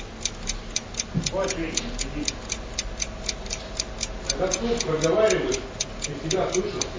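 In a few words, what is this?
ticking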